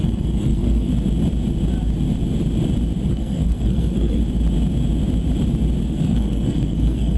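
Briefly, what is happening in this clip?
Steady cabin roar of a Boeing 737-200 Advanced in descent: rushing airflow and its Pratt & Whitney JT8D turbofans, a loud low rumble with a faint high whine over it.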